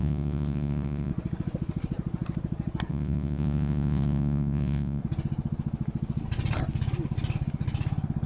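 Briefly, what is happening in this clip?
Small boat engine running steadily, a low even engine note, with a few brief sharp knocks or splashes over it.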